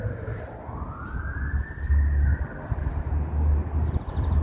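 Fire truck siren wailing in a slow glide: its pitch sinks just after the start, climbs back up over the next second or so, then holds high. A low steady rumble lies underneath.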